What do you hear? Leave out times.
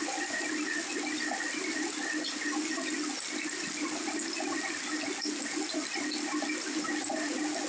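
Heavy rain falling into shallow standing water on pavement: a steady, dense splashing hiss made of countless small drop impacts.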